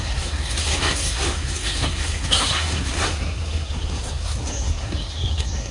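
Scattered rustling and crackling in dry leaf litter on a forest floor, with no calls, over a steady low rumble.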